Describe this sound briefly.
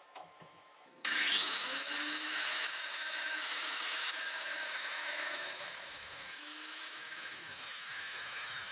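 Angle grinder cutting into a steel shovel blade clamped in a vise.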